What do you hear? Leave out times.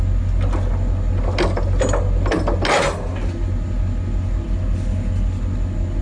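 A vehicle engine idling steadily with a low hum.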